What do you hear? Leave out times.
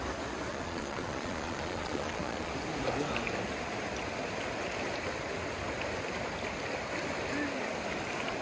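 Fast-flowing river rushing over rocks: a steady, unbroken sound of running water.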